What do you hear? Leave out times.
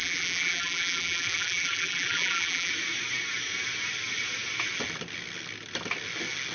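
Tanke TH240 rear hub's six-pawl freehub ratcheting as the wheel freewheels, the pawls clicking over the ratchet ring. Short stretches of fast, steady buzzing alternate with slower separate clicks.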